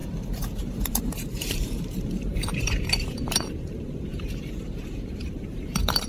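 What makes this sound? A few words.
coral rubble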